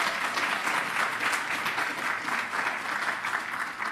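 Audience applauding, many hands clapping together at a steady level, dying away quickly near the end.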